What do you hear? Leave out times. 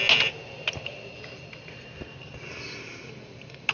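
Keypresses on a PC keyboard as it is driven into the BIOS setup.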